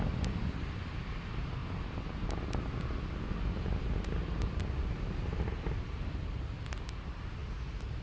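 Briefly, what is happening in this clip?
Falcon 9 rocket's nine first-stage Merlin engines during ascent, heard as a steady deep rumble with a few faint crackles.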